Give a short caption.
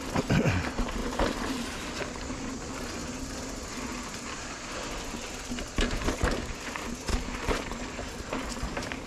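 Mountain bike rolling down a dirt singletrack: tyres on dirt and roots with a steady rumble, and the bike's chain and frame rattling and knocking over bumps.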